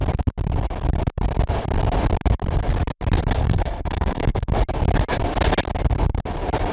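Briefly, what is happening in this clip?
Loud, steady rumble of a moving train hauled by an SP42 diesel locomotive, heaviest in the low end, with the sound cutting out for an instant a few times.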